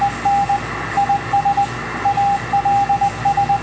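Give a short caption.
Morse code (CW) from W1AW's code practice transmission on 3581.5 kHz, heard through a shortwave receiver: a single steady-pitched beep keyed on and off in quick dots and dashes, over a background of radio hiss.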